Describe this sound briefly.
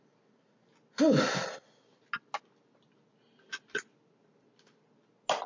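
Eating sounds: about a dozen short, sharp clicks and cracks at irregular intervals as shellfish and a foil pan are handled.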